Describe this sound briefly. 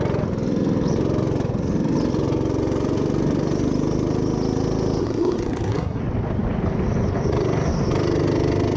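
Go-kart engine at racing speed, heard from the driver's seat. The engine pitch climbs as it revs out along the straights and falls away when it slows for the corners, over and over.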